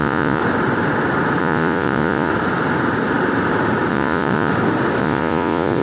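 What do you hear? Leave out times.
Kawasaki KLR650 single-cylinder motorcycle engine running steadily under way, mixed with wind noise.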